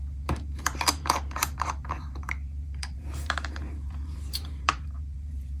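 Screw cap of a glass J. Herbin ink bottle being twisted open by hand: a run of small, irregular clicks and scrapes as the threads turn, over a steady low hum.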